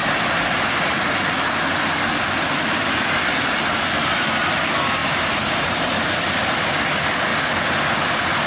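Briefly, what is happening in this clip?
Yanmar 82V rice combine harvester running at close range while it cuts and threshes rice, its diesel engine and machinery making a loud, steady drone.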